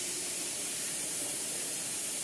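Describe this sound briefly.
Steady hiss of compressed air from an air-over-hydraulic aircraft axle jack fed by its air hose.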